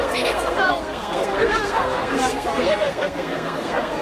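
Chatter of many voices talking at once, children's voices among them, with no single speaker standing out.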